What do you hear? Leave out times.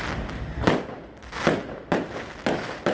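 Aerial fireworks display.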